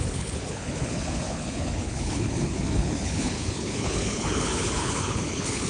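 Sea wind buffeting the microphone in a steady low rumble, with surf behind it.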